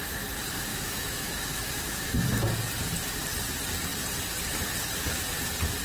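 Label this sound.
frying food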